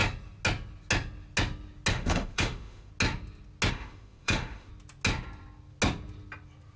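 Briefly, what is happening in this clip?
Sledgehammer hammering a pickle fork into a lower ball joint.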